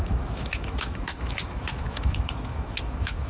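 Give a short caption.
A child's hands clapping, a long irregular run of sharp claps, over a low rumble of wind on the microphone.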